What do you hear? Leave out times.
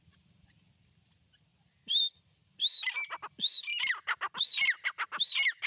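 Grey francolin calling.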